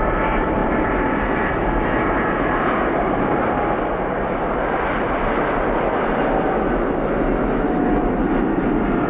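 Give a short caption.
Boeing 777-300ER's GE90 jet engines running loud and steady, with a whining tone that falls slowly in pitch as the aircraft moves.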